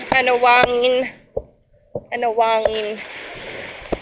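Drawn-out vocal exclamations ("Oh") broken by a few sharp clicks, then a steady wash of surf on the shore for about the last second.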